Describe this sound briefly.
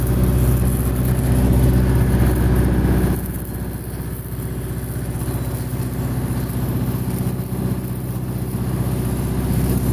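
A steady engine drone with a stack of low hum lines, under the crackle of a stick-welding arc running a 3.2 mm electrode on a steel pipe joint.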